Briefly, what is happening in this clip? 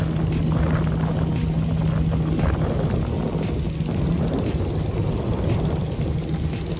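A boat motor running at a steady, unchanging pitch while the boat moves along the river, with water rushing and splashing along the hull.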